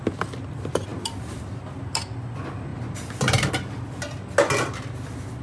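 Raw chicken pieces being tossed by gloved hand in a stainless steel bowl with flour and spices. The bowl clinks and knocks a few times, and there are two louder rustling, scraping bursts in the middle. A steady low hum runs underneath.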